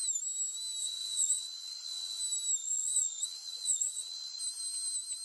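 Compact trim router running with a steady high-pitched whine, its pitch dipping slightly now and then as the bit cuts freehand into the wood.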